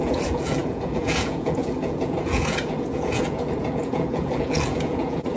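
Small kitchen knife scraping and cutting through a piece of food held in the hand: a handful of short, irregular scrapes over a steady hum.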